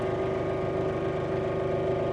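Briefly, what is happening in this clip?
A Central Machinery 16-inch scroll saw switches on and runs with a steady hum.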